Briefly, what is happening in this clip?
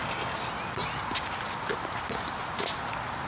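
A basketball bouncing on an outdoor asphalt court as it is dribbled: sharp single bounces at irregular spacing, some in quick runs.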